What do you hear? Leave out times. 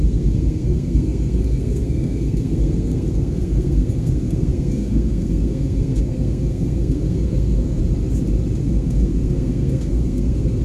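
Steady low rumble of an Airbus A320-family airliner's cabin in flight, engine and airflow noise heard from a window seat, with a few faint ticks.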